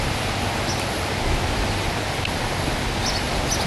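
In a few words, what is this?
ambient noise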